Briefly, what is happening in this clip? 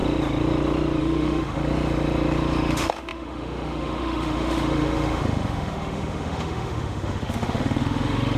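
Honda CRF230F's air-cooled single-cylinder four-stroke engine running on a trail.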